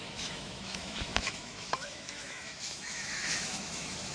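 Wooden spoon knocking sharply against a steel pot three times while spiced chopped fruit is mixed, with a crow cawing about three seconds in.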